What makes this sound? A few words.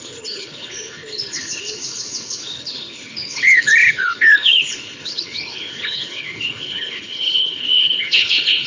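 songbird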